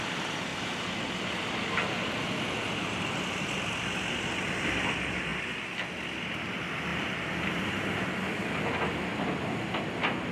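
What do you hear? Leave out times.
Demolition excavator's diesel engine running steadily as its hydraulic grapple works at a building.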